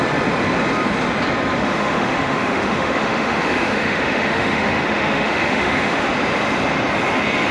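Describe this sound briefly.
Jet noise of an Airbus A340-600's four Rolls-Royce Trent 500 turbofans at takeoff thrust as the airliner climbs away: a loud, steady noise with a faint whine rising slowly in pitch.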